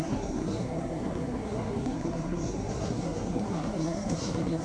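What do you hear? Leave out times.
Long container freight train rolling past a level crossing, heard from inside a waiting car: a steady low rumble and hum with faint squeaks now and then.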